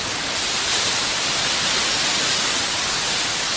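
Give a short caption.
Steady, even hiss of background noise.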